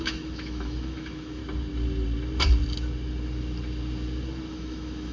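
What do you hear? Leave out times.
Bobcat E35 mini excavator's diesel engine running steadily under work, with a few sharp knocks as it handles the uprooted pine.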